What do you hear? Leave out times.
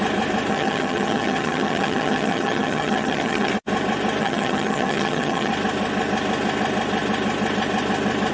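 A vehicle engine idling steadily with an even, dense hum.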